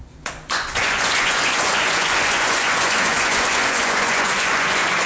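Audience applauding: a couple of lone claps about half a second in, then full, steady applause from about a second in.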